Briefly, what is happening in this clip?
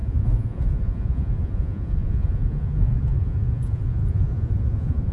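Steady low rumble of road and engine noise inside a car's cabin while driving at freeway speed.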